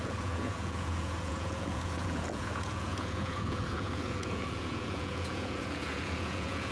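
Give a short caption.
Jeep Wrangler's engine running at low revs as it crawls over rock, a steady low drone that slowly grows louder as it comes closer.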